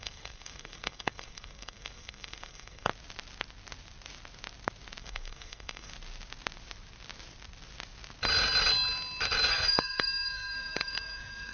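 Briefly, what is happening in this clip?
Clicks and crackle of a worn vinyl record in a quiet groove.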